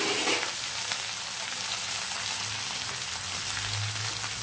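Coconut oil sizzling steadily around masala-coated fish pieces shallow-frying in a cast-iron pan.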